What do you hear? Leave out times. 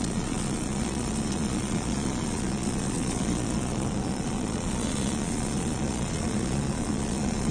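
Tractor engine running steadily while it drives a hydraulic inter-row weeder working along an orchard row.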